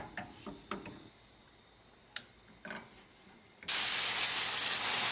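A few light knocks and clicks of pans and utensils, then, about two-thirds of the way through, a sudden loud, steady sizzle of thin chicken breast slices frying in olive oil in a hot pan.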